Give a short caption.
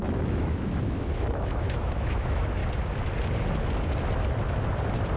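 Loud, steady rush of wind buffeting the camera microphone of a paraglider in flight, heaviest in the low end, from the fast airflow of a tandem SAT rotation.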